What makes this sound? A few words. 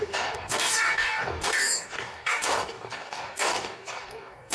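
handgun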